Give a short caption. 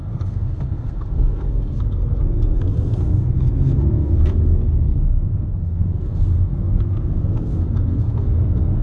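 1.6-litre four-cylinder turbo diesel of an Audi A3 30 TDI running under way, with low road and tyre rumble from inside the car.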